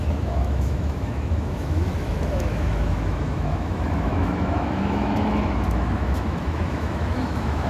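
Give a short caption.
City street traffic.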